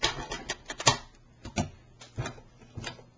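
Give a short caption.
Model Stirling engine being turned over by hand to get it started, giving irregular clicks and knocks.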